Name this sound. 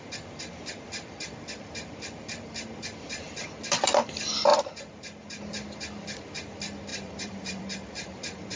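makeup compact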